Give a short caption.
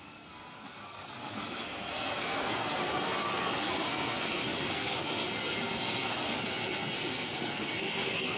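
CC 206 diesel-electric locomotive and its train of flat wagons passing close by.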